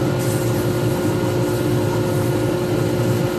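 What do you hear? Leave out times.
Lathe motor running steadily with a steady whine while sandpaper is held against a spinning resin pen blank, sanding it smooth.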